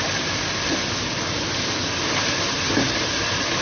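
Spice masala paste sizzling steadily in hot oil in a pan while it is stirred with a spatula, with a couple of light spatula knocks about one and three seconds in. The oil has separated and risen to the surface, the sign that the masala is fried through.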